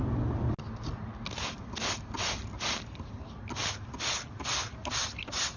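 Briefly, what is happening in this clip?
A steady low rumble.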